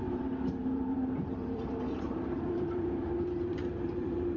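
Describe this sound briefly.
GE AC44i diesel-electric locomotives running light past at close range: a loud, steady engine drone with scattered clicks of wheels over the rail.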